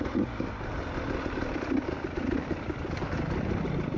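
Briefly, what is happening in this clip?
Off-road trail motorcycle engine running and revving.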